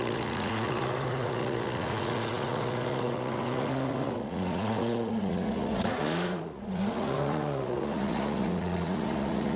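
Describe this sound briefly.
Off-road truck engine revving up and down over and over, its pitch rising and falling.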